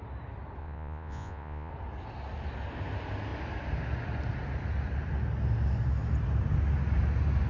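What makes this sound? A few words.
vehicle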